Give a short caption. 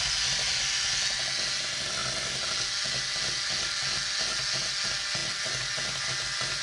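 Electric hand mixer running at a steady speed, its wire beaters whisking raw egg whites with a pinch of salt in a glass bowl, the first stage of beating them to a white foam.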